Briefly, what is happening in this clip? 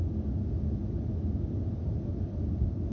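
Steady low rumble of airflow and engine noise inside a Gulfstream V's cockpit during its descent on approach, with a faint low hum underneath.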